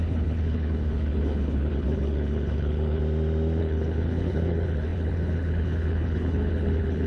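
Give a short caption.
Superbike engine heard from the rider's seat: the revs rise briefly.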